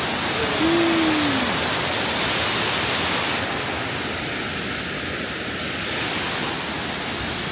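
Steady rushing noise spread evenly across the range, with a short falling tone about half a second in that is the loudest moment.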